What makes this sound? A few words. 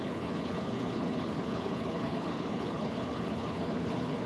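server fan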